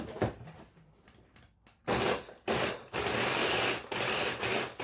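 A couple of clicks as the motor unit of a HOMEASY stainless-steel electric food chopper is seated on its bowl. About two seconds in the motor starts and runs in pulses of about a second with short breaks, chopping biscuits into crumbs.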